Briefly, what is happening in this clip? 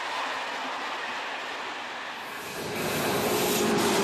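SNCF passenger coaches rolling past.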